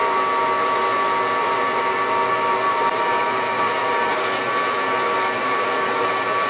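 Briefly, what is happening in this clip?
Brown & Sharpe Micromaster surface grinder running, its wheel grinding the tops of metal spacers flat on the magnetic chuck: a steady whine of several tones over a grinding hiss.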